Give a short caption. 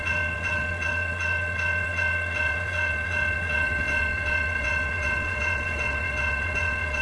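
Level-crossing warning bell ringing continuously over the steady low rumble of a VIA Rail passenger train's diesel locomotive.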